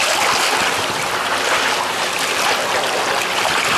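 Small sea waves lapping against the concrete tetrapods of a breakwater: a faint, steady wash of water with light splashes.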